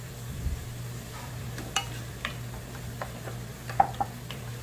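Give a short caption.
Wooden spatula scraping blanched king oyster mushrooms out of a ceramic bowl into a frying pan of soy-sauce glaze and stirring them, with sharp knocks of spatula on bowl and pan.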